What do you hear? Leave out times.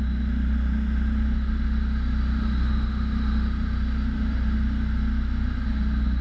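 Bautek Skycruiser microlight trike's engine and pusher propeller running steadily in level flight, a continuous drone mixed with rushing air.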